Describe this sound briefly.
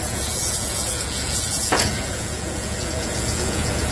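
Steam hissing steadily from the standing Deutsche Reichsbahn class 23.10 steam locomotive 23 1097, leaking around its cylinder and pump area.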